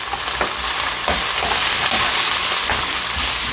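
Garlic scapes sizzling in oil and soy sauce in a nonstick wok as they are stir-fried with a spoon, a steady hiss broken by a few sharp taps of the spoon against the pan.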